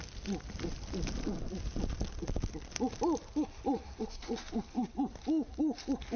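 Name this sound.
hoots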